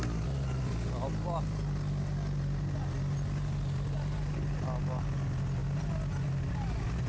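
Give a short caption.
Motorcycle engine running at a steady idle, with a constant low hum.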